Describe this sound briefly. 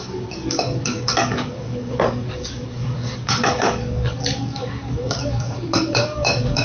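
Close-miked eating sounds of a person chewing, with sharp wet mouth clicks and smacks at irregular intervals.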